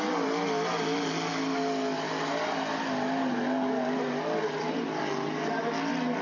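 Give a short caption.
Winged limited sprint car's engine running hard around a dirt oval, its pitch dipping and rising again several times as the throttle is lifted and reapplied through the turns.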